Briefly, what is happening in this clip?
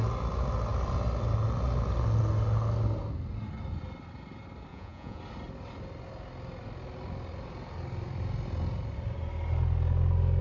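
Diesel engines of a JCB backhoe loader and a Mahindra tractor running as the loader lifts and dumps buckets of soil into a trolley. The engine note rises and falls, with abrupt shifts in level and pitch a few times.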